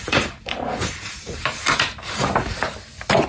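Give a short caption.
Handling a tray of soft pastel sticks and a paper sketchbook: irregular light clicks and knocks, about eight of them, over soft rustling of paper.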